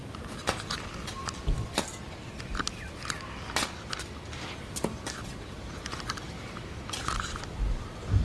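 A small hard-plastic toy monster truck being handled and turned over in the hands: scattered small plastic clicks and knocks over a steady background hiss, with a dull thump near the end.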